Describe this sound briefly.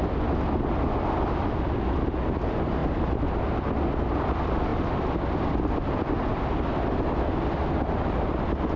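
Steady road noise of a car driving: tyre roar mixed with wind rush, even throughout.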